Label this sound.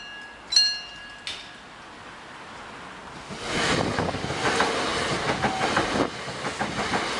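crossing bell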